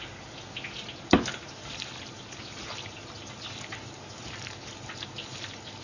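Hands squishing and mixing marinated chicken pieces with flour in a stainless steel bowl, over faint crackling of frying oil. A single sharp click about a second in is the loudest sound.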